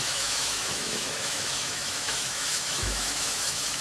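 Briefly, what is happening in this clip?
Wet clay and slip swishing under gloved hands on a spinning pottery wheel as a lump of black clay is centered.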